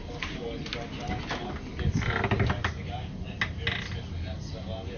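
Clothes hangers clicking and knocking on a wardrobe rail as the wardrobe is handled, with a louder cluster of knocks and rustling about two seconds in. Faint voices in the background.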